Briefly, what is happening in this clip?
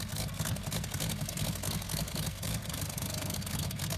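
Seven-cylinder Jacobs radial aircraft engine with Commodore fuel injection running with a rapid stream of firing pulses. The throttle is blipped a few times.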